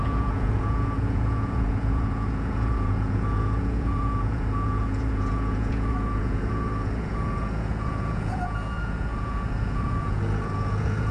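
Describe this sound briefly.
Compact excavator's diesel engine running while digging, with two backup alarms beeping steadily at slightly different pitches.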